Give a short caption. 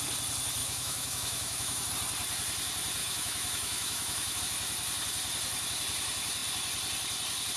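Engine-driven sawmill band saw running steadily as it rips lengthwise through a squared timber beam, a constant engine drone with a high-pitched blade sound over it.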